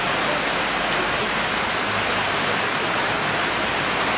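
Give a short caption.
Heavy rain pouring steadily onto a wet paved street, a dense, even hiss.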